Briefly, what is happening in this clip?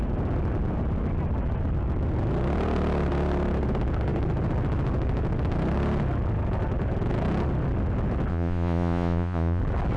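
Yamaha Mio Sporty scooter's single-cylinder four-stroke engine, fitted with a 28mm Keihin carburettor, running at low speed in traffic.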